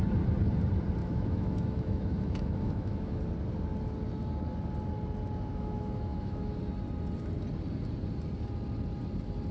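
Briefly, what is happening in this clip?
Jet airliner cabin noise at a window seat during the descent.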